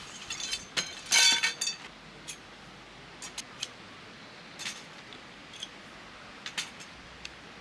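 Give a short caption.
Segmented metal tent poles clinking and rattling as they are unfolded and joined.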